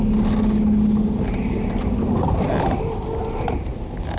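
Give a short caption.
Electric trolling motor humming.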